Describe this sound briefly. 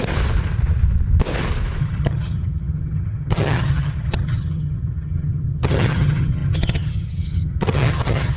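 A 12-shot 500-gram repeater cake firing.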